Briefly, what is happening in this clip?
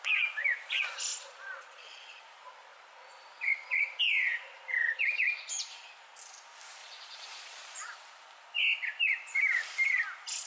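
Grey-backed thrush singing.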